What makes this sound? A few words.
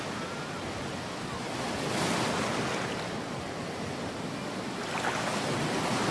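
ocean waves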